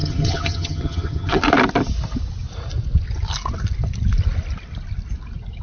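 Wind rumbling on the microphone, with wet squelching and crackling from steps and hands working in shell-strewn tidal mud; the loudest squelch comes about one and a half seconds in.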